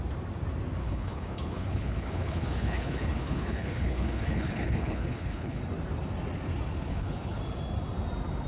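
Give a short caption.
City street traffic: a steady rumble of passing vehicles.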